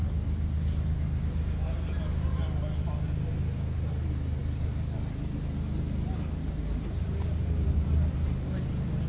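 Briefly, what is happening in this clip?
Busy downtown street traffic: car engines running and idling at an intersection, a steady low hum.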